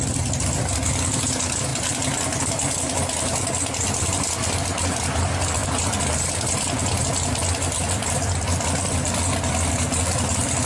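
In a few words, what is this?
car engine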